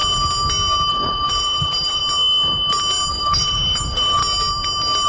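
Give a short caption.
Loud, almost unbroken ringing of a cowbell hung on a grazing cow's neck strap, jangling as the cow feeds, with a few brief breaks.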